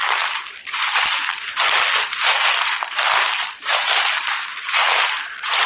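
Footsteps crunching through dry fallen leaves at a steady walking pace.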